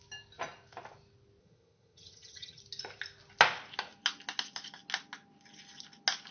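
Metal spoon stirring wet tempura batter in a glass mixing bowl: irregular clinks and taps of metal on glass with the wet slap of the batter, sparse at first and much busier from about three and a half seconds in, where the loudest clink falls.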